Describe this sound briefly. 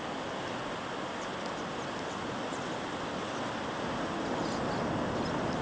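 Ocean surf breaking on a beach: a steady wash of waves.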